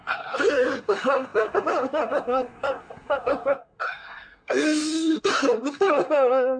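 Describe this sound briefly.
A man wailing and sobbing loudly in long, quavering cries that break off and start again.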